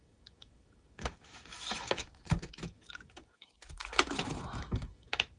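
A large folded paper pamphlet rustling faintly as it is handled, in two short bursts, with a few light clicks between.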